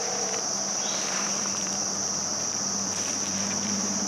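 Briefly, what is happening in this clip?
Steady high-pitched chorus of insects.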